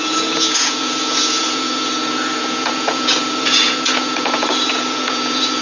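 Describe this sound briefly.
Handheld belt sander running across a wooden panel.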